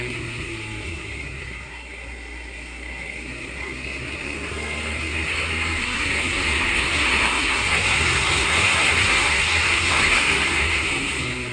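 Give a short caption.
Sport motorcycle engine running while riding a twisty road, its pitch sliding up and down with throttle through the bends.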